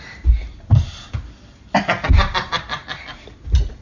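A small child's jumping on a bench and carpeted floor: dull thumps, four in all, with a burst of laughter in the middle.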